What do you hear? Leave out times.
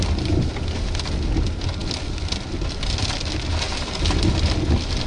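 Heavy rain pattering steadily in a thunderstorm, with a low rumble of wind buffeting the microphone.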